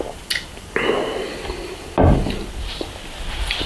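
A beer glass set down on a wooden table: a single knock about two seconds in, with a few fainter small sounds before it.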